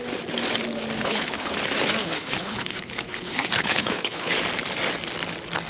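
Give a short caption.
Plastic trash bags crinkling and rustling as gloved hands dig through them.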